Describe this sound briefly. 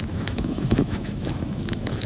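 Fingers crinkling and pressing a plastic bag taped to a cardboard board, and scratching and tapping over the cardboard: irregular crackles, scrapes and small clicks.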